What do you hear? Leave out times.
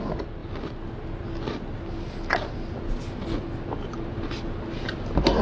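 A spoon clicking and scraping against a plastic container of cereal and milk, with chewing in between.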